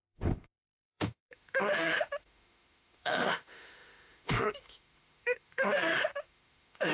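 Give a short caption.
Fighting grunts and shouts in a mock kung fu scuffle.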